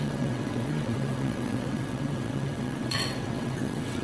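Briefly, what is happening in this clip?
Metal forks clinking lightly against a glass bowl while a biscuit is turned and lifted out of melted white chocolate.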